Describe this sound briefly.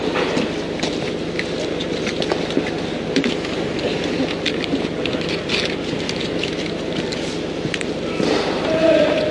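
Indoor tennis hall ambience during a break in play.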